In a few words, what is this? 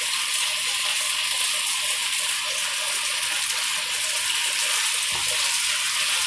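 frying food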